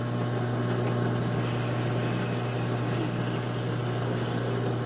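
Benchtop drill press motor running with a steady hum while its bit is fed down into a black walnut block.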